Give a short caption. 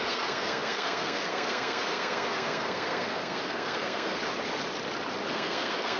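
Sea water rushing and splashing along the hull of a sailboat under way, with wind on the microphone. The rush rises and falls gently as the boat moves through the swell.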